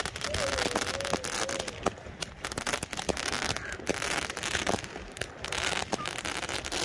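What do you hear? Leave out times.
Fireworks going off in quick succession: many sharp bangs and crackles, one after another, with people's voices in the background.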